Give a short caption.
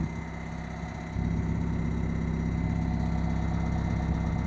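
New Holland C175 compact track loader's diesel engine idling steadily, with a thin high whine over the low running note.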